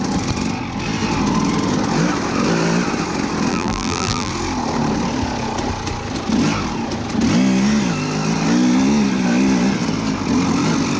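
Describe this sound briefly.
A vehicle engine running, its pitch rising and falling with changing revs.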